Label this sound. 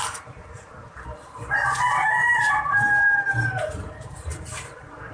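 rooster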